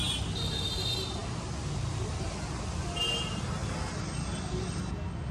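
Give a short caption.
Busy city road traffic: a steady low rumble of passing vehicles.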